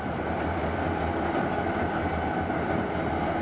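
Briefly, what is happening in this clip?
Several Grindrod RM30 diesel locomotives running past at close range hauling freight.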